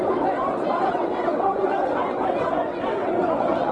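Chatter of a dense crowd in a large indoor hall: many voices talking over one another in a steady mass, with no single voice standing out.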